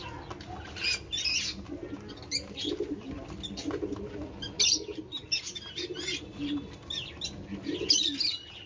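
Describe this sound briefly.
Caged doves shuffling and flapping their wings in short bursts, with low coos in between.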